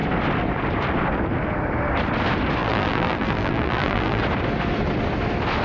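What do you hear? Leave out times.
Loud, steady wind rumble on the microphone of a camera on a moving motorcycle, with road and engine noise buried underneath.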